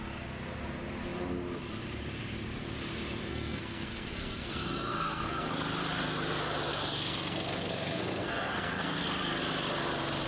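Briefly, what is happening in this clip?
Several Sodi racing karts' engines running on the circuit at once, their pitches rising and falling as they brake and accelerate through the corners.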